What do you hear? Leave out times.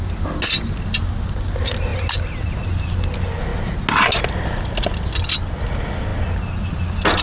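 Metal tongs clicking and scraping against an expanded-metal grill grate as chicken pieces are set down, about a dozen sharp clinks spread out over a steady low rumble.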